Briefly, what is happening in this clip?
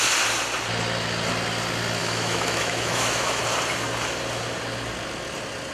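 Komatsu tracked excavator's diesel engine running under load as its bucket pulls down old brick walls.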